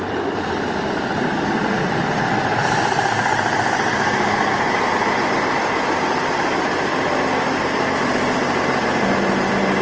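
Northern Class 158 diesel multiple unit running alongside the platform: a steady rumble from its underfloor diesel engines and wheels on the rails, growing louder as the coaches draw level. A steady low engine hum comes in near the end.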